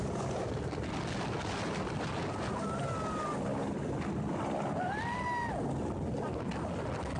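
Helicopter setting down close by: loud, steady rotor and engine noise, with its downwash buffeting the microphone as wind noise.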